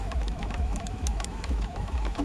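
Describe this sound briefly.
Electric mountain bike ridden over a rough trail: wind buffeting the microphone.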